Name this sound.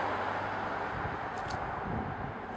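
vehicle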